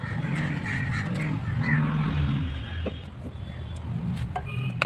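Indistinct voices in the background, then a few sharp clicks about four and a half seconds in.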